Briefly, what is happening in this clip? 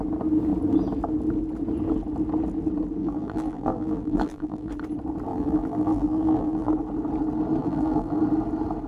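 Mountain bike rolling fast down a dirt singletrack: a steady rolling and wind rumble, with frequent sharp clicks and rattles from the bike as it goes over bumps and roots.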